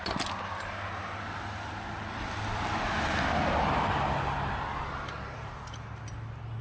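A motor vehicle passing on the road, swelling up and fading away with its loudest point about four seconds in, over the steady low hum of a Honda Tornado's single-cylinder engine idling, the bike's drive chain slack and sagging. A couple of sharp metallic clicks come about half a second in.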